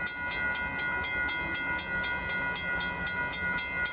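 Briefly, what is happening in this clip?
Union Pacific diesel locomotives hauling an empty ballast train approach at speed, running steadily with a constant high-pitched whine over the engine and rail noise.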